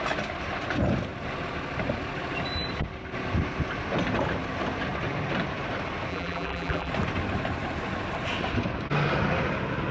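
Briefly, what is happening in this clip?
Heil Python automated side-loader garbage truck on a Peterbilt 320 chassis, its engine and hydraulics running steadily while the arm sets a cart back on the curb and retracts, with several sharp knocks.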